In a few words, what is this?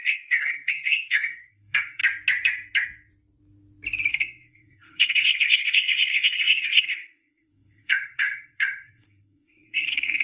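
bulbul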